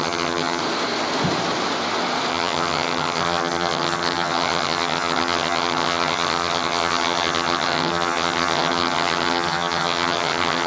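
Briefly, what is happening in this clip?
HO-scale model freight train of covered hopper cars rolling steadily along the track: an even, fairly quiet whir of wheels and running gear on the rails, with a few faint clicks.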